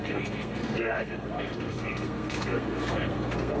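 Indistinct voices over the steady hum of the space station's cabin ventilation and equipment.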